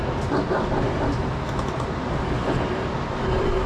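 A few short clicks of a computer mouse working a security camera recorder's on-screen menu, over a steady low hum.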